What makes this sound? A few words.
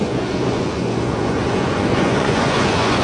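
waves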